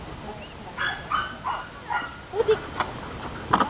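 Dog barking in short, high yaps, several in quick succession about a second in, then a few sharp clicks near the end.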